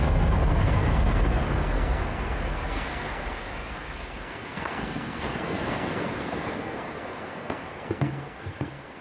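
Sea surf washing onto a beach, a steady rushing noise that fades out gradually. A few soft knocks come near the end.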